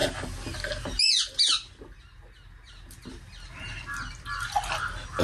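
A bird gives two short, high, downward-bending squawks about a second in, then fainter calls, with a louder call starting near the end.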